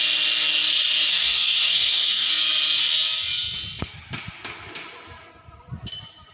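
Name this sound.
power tool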